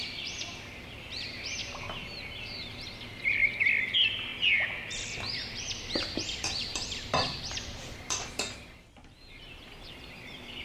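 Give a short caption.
Small birds chirping in bursts of rapid, high chirps, with a few sharp clinks of a utensil against a mixing bowl.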